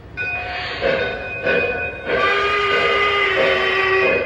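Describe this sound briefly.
Onboard sound system of a Lionel Legacy brass hybrid O gauge 4-4-0 steam locomotive blowing its steam whistle as it pulls away.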